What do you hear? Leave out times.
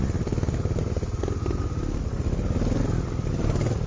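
Trials motorcycle engine running at low revs, the revs rising and falling now and then.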